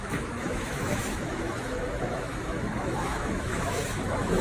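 Ankle-deep floodwater sloshing and rushing across a tiled floor: a steady wash of water noise with a few louder splashing swishes.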